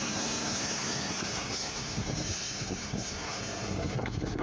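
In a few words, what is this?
passenger train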